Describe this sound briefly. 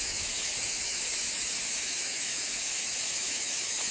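Steady hissing rush of a waterfall.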